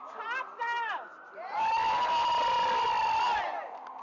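Rally crowd cheering and shouting together for about two seconds, in one loud held roar that starts a little under two seconds in, after a short stretch of a voice speaking.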